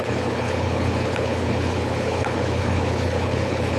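Steady low hum of room background noise, with two short sharp clicks, one about one and a half seconds in and one about two and a half seconds in.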